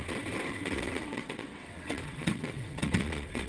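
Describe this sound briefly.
Fireworks display: aerial shells bursting in quick succession, a dense run of sharp bangs and crackles throughout.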